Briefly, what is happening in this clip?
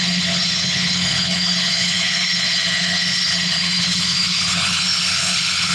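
JASDF U-4 (Gulfstream IV) business jet's twin Rolls-Royce Tay turbofans at taxi power as the jet taxis past: a steady low hum under several high whining tones.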